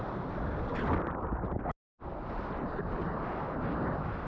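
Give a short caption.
Steady, heavy rush of wind and surf buffeting a GoPro's microphone, a dense low rumble.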